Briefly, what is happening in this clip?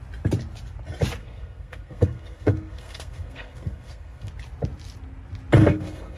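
Tire irons knocking and clanking against a steel truck wheel as a new drive tire is levered onto the rim by hand: a scatter of irregular knocks.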